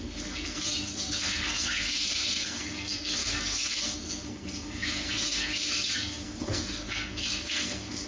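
Kitchen mixer tap running into a sink while dishes are rinsed under the stream, the splashing rising and falling as the hands move, and stopping at the end. A brief knock about six and a half seconds in.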